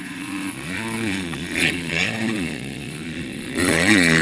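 Motocross dirt bike engines revving up and down as the bikes ride the track. About four seconds in, one bike passes close by, and its engine note rises, peaks loudest, then falls away.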